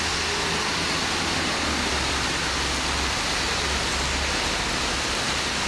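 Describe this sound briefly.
Heavy typhoon rain falls steadily on pavement and street as a dense, even hiss.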